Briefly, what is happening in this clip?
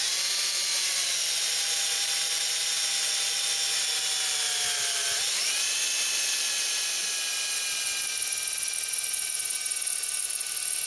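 Electric drill boring a 5 mm dowel hole into the aluminium cylinder head.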